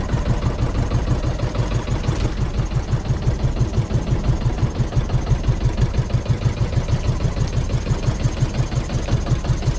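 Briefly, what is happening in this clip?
Small engine of a wooden outrigger fishing boat running steadily with a regular low pulse, driving the boat along while it trolls.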